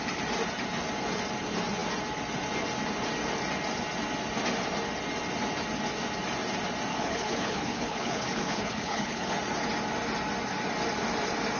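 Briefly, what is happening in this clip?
Mobile apple press running steadily, its mill grinding apples into pulp.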